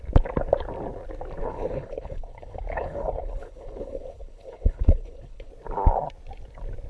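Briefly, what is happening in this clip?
Muffled underwater sound picked up by a submerged camera: water rumbling and gurgling, with many short sharp knocks scattered throughout.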